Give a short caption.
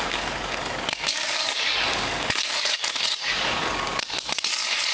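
Electrical arc from a 230 V short circuit in an old oil-filled power cable on a utility pole: a continuous loud hissing crackle as the cable burns, broken by sharp pops.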